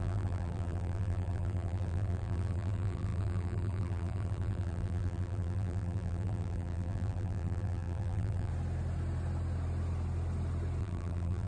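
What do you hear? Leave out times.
Cessna 172's piston engine and propeller running steadily, heard from inside the cabin.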